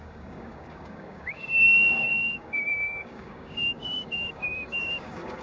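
A person whistling a short tune: a long held note that slides up into place about a second in, a lower note, then a run of short notes.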